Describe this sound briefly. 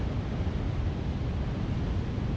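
Waterfall and rapids in full spate, a loud steady roar of rushing, churning water.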